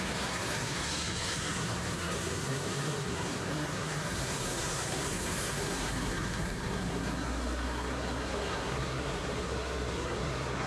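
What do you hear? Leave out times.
Engines of WW2-era military vehicles in a convoy driving past one after another, their engine notes rising and falling as each goes by.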